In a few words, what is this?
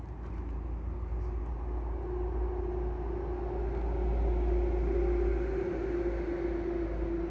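vehicle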